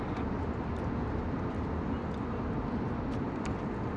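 Steady rushing cabin noise inside an Airbus A320neo airliner, even and unbroken, with a few faint light ticks.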